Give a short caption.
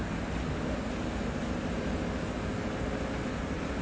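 Steady loud rumble of a heavy diesel concrete mixer truck's engine running at a standstill, with a faint steady drone over it and street traffic mixed in.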